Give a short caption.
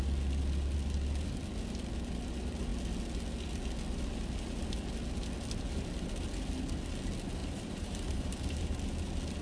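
Car driving at highway speed on wet, slushy pavement, heard from inside the cabin: a steady low rumble of engine and tyre noise, with a hiss of tyres on the wet road.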